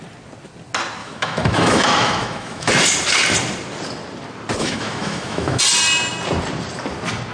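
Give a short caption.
Scuffle of a close-quarters sabre fight.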